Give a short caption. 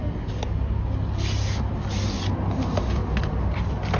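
Cardboard watch-band box being opened by hand.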